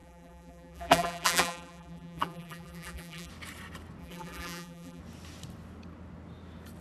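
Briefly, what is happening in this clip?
Chef's knife slicing pork back fat into strips on a wooden chopping board.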